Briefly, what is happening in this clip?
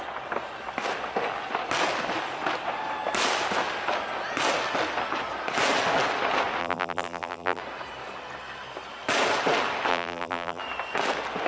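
Fireworks display.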